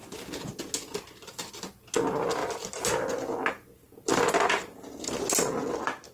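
Tabletop foosball game in fast play: plastic players striking the ball and rods knocking and rattling, in rapid clacks with several louder bursts of clatter.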